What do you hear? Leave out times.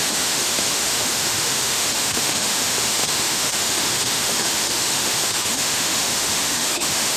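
Heavy downpour and floodwater running over a paved path: a steady, even hiss with no break.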